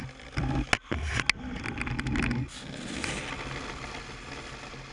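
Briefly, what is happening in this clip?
DN iceboat's steel runners scraping and rumbling over flat lake ice while under sail, with a hiss that swells and fades several times.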